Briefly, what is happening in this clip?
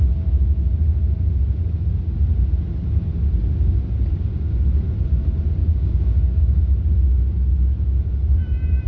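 Cabin noise of a Boeing 777-300 taxiing.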